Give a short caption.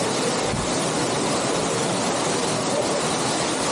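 A 50-foot waterfall pouring steadily into a rock pool: a constant, even rush of falling water.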